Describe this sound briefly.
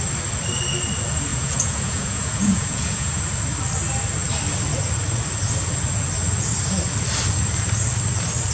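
Steady high-pitched insect drone holding one shrill tone, over a low steady rumble, with a few faint short clicks.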